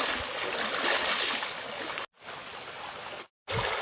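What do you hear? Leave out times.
Shallow river running over its bed, with splashing as someone wades and works her hands in the water. A steady high-pitched whine sits above the water sound.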